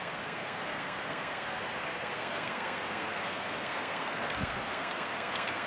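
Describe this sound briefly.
Steady rushing hiss of Upper Whitewater Falls, a distant waterfall heard across the gorge, even and unchanging throughout.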